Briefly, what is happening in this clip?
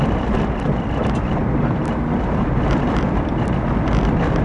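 A car driving along a forest road, heard through an in-car dashcam: a steady engine hum and tyre and road noise, with scattered small clicks and knocks throughout.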